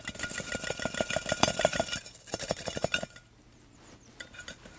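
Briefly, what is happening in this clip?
Metal can and its wire bail handle clinking and rattling as the can is lifted and tipped, with a ringing metallic tone.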